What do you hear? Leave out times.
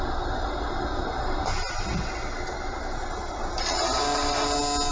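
Robotic arc welding cell: low background hiss with a few clicks.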